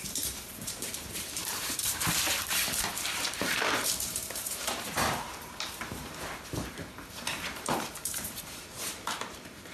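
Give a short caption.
Puppies play-fighting with a cat: scuffling paws and claws on a cork floor and paper being pushed about.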